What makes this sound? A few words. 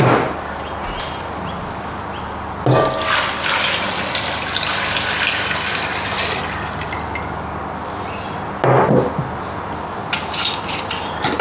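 pouring water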